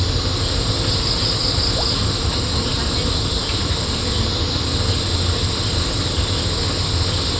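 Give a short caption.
Insects trilling steadily.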